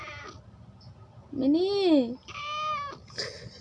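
House cat meowing: a short high meow right at the start, then more calls from about halfway through, one rising and falling in pitch, mixed with a person's voice.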